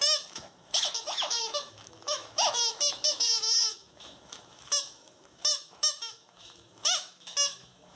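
Plush Chewbacca dog toy giving repeated warbling squeals as a dog bites and squeezes it. The squeals come in short bursts, several running together between about a half and three and a half seconds in, then singly and more spaced out.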